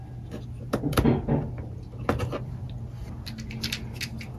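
Light, irregular clicks and taps of a small screwdriver and the plastic rear button panel of a Canon EOS M camera being handled during reassembly, over a faint steady low hum.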